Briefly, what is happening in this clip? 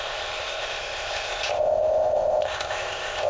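Huina 1350 RC excavator's small electric gear motors whining in short spurts that start and stop as the boom and bucket move.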